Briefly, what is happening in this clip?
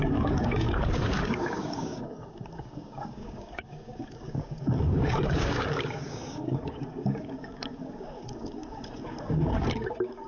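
Scuba diver breathing through an Atomic regulator underwater: a short hiss on each inhale.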